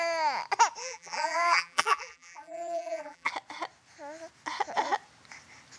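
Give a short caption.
Young infant cooing and babbling: a string of high-pitched drawn-out vowel sounds with short gaps between.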